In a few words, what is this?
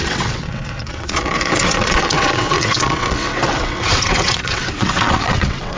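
coolant pouring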